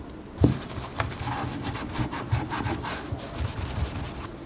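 Gloved hands rubbing a steel socket wrench with a microfiber cloth to degrease it: a soft knock about half a second in, a click, then a run of faint irregular scrubbing strokes that stop near the end.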